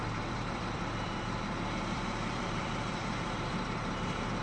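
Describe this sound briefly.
Log loader's diesel engine running steadily while the hydraulic boom lifts the log grapple.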